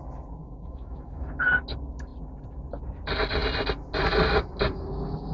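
Low, steady rumble inside a car's cabin as it sits idling at a standstill, with two short, brighter bursts of sound about three and four seconds in.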